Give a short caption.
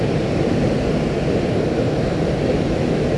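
Steady rush of a small waterfall spilling into a creek pool: an even, constant hiss of running water.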